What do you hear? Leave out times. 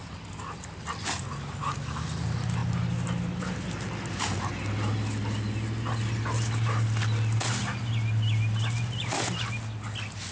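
A frightened dog barking at a balloon it is afraid of.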